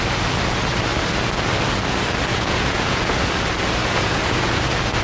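Steady hiss with a few faint clicks: surface noise of an old optical film soundtrack.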